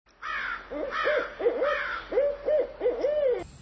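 Owl hooting: a run of about ten short, arched hoots, several in quick pairs, that cuts off suddenly near the end.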